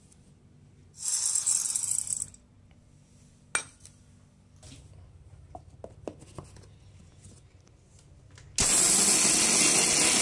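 Roasted split gram (daliya dal) rattling as it is poured into a steel mixer-grinder jar, a sharp click and a few light ticks as the jar is closed, then the mixer grinder runs loudly for about two seconds near the end, grinding the dal to powder, and stops abruptly.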